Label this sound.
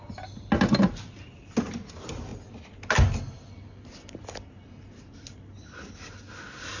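microwave door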